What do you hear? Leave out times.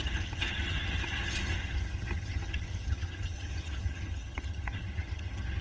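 Downhill mountain bike riding fast down a rough dirt trail, heard from a helmet camera: a heavy, fluttering wind rumble on the microphone, a hiss that swells and fades with speed, and scattered sharp knocks and rattles as the bike hits bumps.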